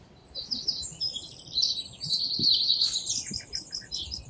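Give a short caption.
Small songbirds chirping and trilling, many short high calls in quick overlapping series.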